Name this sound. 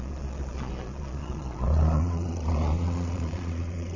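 tractor engine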